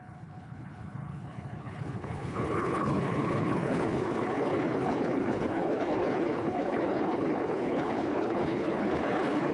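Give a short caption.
Long-distance passenger train passing close by, its wheels running on the rails.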